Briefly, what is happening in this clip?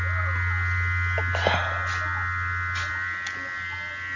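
Plug-in Shibari wand massager running, its motor giving a steady electric buzz while held against the neck.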